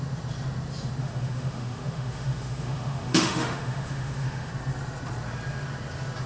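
A steady low machine hum, with one short knock about three seconds in.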